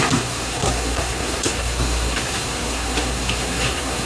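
Light, irregular clicks and taps of small plastic model steel-coil loads being set onto an HO-scale coil car's deck, over a faint low hum.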